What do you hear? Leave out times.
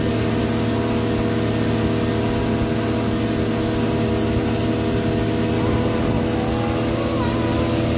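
A river passenger boat's motor running steadily at cruising speed, a constant drone with a steady rush of air and water over it.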